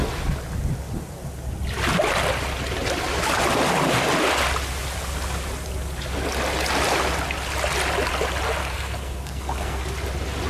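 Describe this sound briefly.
Small waves washing in on the shore, each one swelling and fading away.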